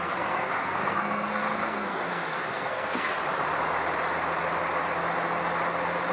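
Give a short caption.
Diesel railcar RBE5011 (ex-JR KiHa 52) running under way, heard from aboard: its DMF11HZ diesel engine runs over a steady rumble of travel.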